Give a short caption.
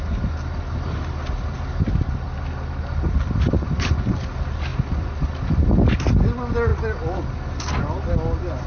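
A steady low engine hum runs throughout, with indistinct voices in the distance and scattered knocks and clatter.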